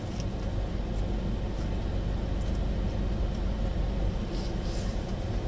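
Steady low rumble and hum of a car idling, heard from inside its cabin, with a few faint rustles near the end.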